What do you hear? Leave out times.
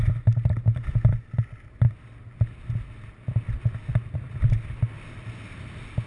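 Skis hissing and scraping over snow while skiing down a forest trail, heard through a body-worn action camera, with frequent low thumps and knocks as the skis ride over bumps.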